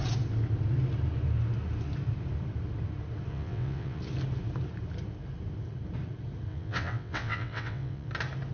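A plastic slotted spoon knocking and scraping against a metal pot as cabbage is stirred into simmering soup: scattered clicks and scrapes, mostly in the second half, over a steady low hum.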